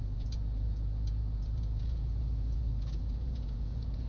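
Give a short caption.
MAN truck's diesel engine and tyres rumbling steadily, heard from inside the cab while cruising at a constant speed, with a few faint clicks.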